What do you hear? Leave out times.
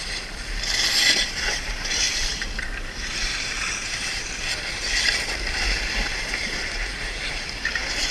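Skis scraping and hissing over packed snow on a downhill run, the noise swelling and fading with each turn.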